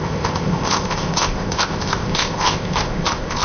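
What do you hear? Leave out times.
Metal spoon scraping the seeds and stringy pulp out of a halved pumpkin.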